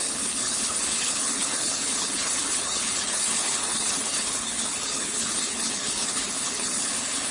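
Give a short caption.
Several arc-welding torches of an automatic cuplock scaffolding welding machine welding at the same time, giving a steady hiss.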